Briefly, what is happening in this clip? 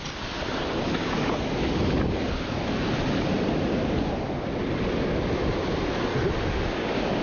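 Ocean surf breaking and washing up onto a sandy beach, with wind buffeting the microphone; a steady rushing that swells and eases with the waves.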